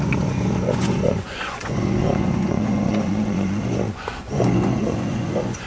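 A man imitating a car engine with his voice: a rough, buzzing, low drone in three stretches of one to two seconds each, with short breaks between, as if driving a toy car.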